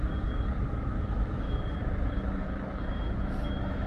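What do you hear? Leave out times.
A vehicle's reversing alarm beeping at a steady, regular pace, over the steady low rumble of an engine running.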